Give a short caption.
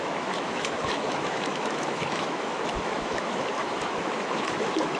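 Creek water running steadily, with a few faint clicks scattered through.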